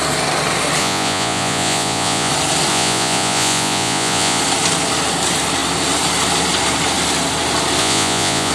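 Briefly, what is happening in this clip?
Engine of a self-loading concrete transit mixer running steadily at a constant speed.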